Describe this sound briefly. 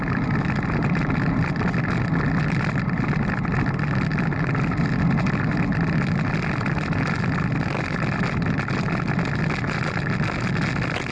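Steady rush of wind and road noise picked up by an action camera's microphone while riding a bicycle, unbroken and without distinct events.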